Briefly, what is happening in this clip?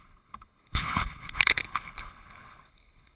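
Snowboard sliding and carving over packed groomed snow: an uneven swishing scrape of the board's edges, with wind rushing on the camera microphone.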